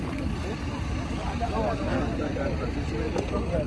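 Overlapping voices of a crowd of bystanders talking over a steady low rumble.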